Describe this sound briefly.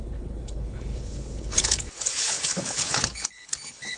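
Car engine idling steadily.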